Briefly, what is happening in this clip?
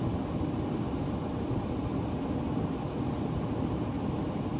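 Trane air handler's blower motor running steadily, still on after the thermostat call for fan has been removed while the new time-delay fan relay holds it on for its off-delay.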